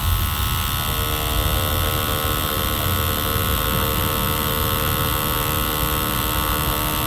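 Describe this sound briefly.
Pen-style tattoo machine with a three-round liner needle running, a steady electric hum as it draws lines.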